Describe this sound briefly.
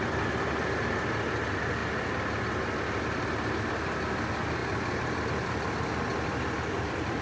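Diesel engine of a Sutphen custom fire pumper idling steadily.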